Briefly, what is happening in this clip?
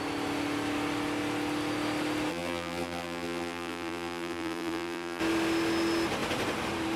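Indy-style race car engine running hard at speed on an oval, heard from the open cockpit.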